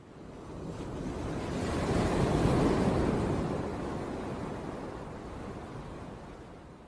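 A rush of ocean waves and wind, the sea washing past a sailing ship's bow. It swells up over about three seconds, then slowly fades away.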